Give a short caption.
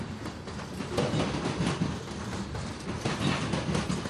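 Covered hopper cars of a grain train rolling by.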